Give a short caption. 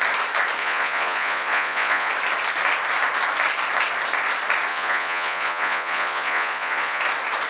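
A large seated audience applauding steadily.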